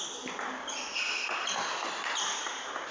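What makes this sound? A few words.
table tennis ball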